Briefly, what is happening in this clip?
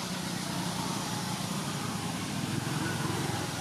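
A motor vehicle passing.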